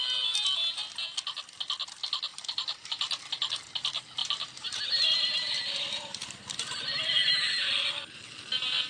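Battery-operated toy horse walking with rapid, even clicking, its speaker playing a tinny recorded horse whinny twice, about five and seven seconds in.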